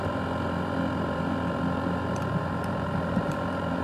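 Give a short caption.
ASUS X543UA laptop's cooling fan running loud and steady, a whirring hum with several steady whining tones, with scattered faint clicks. The owner likens this noise to a jet engine and takes it as a sign that the laptop is broken down.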